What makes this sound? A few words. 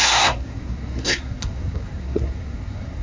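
drill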